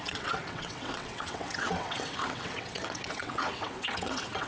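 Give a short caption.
Close-miked mouth sounds of biting and chewing sauce-glazed fried chicken: irregular wet smacks and small crunchy clicks.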